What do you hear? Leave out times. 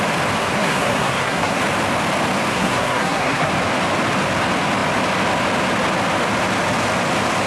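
Ceccato Hydrus Tech rollover car wash in its drying stage: the dryer blowers give a steady, loud rush of air with a faint steady hum.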